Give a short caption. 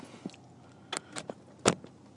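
Several short, sharp clicks over a quiet background.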